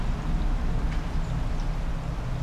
Brussels, Avenue Molière, light rain, birds and a plane
Its sometimes even more beautiful when nothing happens..
PCM-D50, SD-MixPre, Rode NT4.